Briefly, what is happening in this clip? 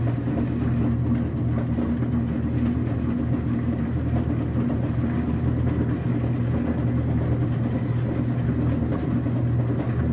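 Meat band saw running steadily with a low motor hum while its blade cuts through a frozen block of meat.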